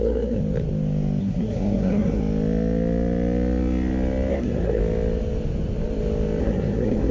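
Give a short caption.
Yamaha R3's parallel-twin engine heard from the rider's seat while riding, its note repeatedly climbing and falling as the throttle opens and closes through the bends, with sharp breaks at the gear changes. A low wind rumble runs underneath.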